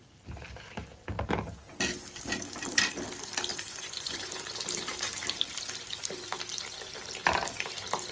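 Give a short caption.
Whole peeled potatoes sizzling as they deep-fry in hot oil in a kadai.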